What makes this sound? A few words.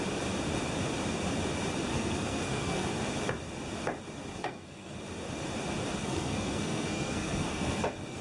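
hammer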